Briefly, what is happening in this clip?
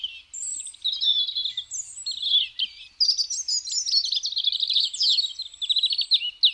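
European robin singing.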